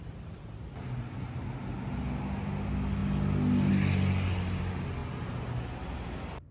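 Street traffic: a motor vehicle's engine passes by, swelling to its loudest about three and a half seconds in, then fading. Near the end the sound cuts off abruptly, leaving only a low hum.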